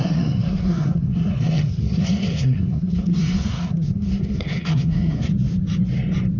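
Sharpie felt-tip marker drawing on paper in short, irregular strokes, over a steady low hum.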